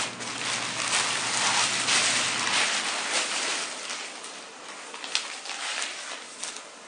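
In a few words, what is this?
plastic bag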